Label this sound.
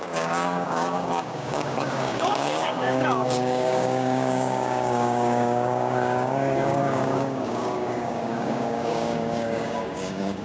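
race car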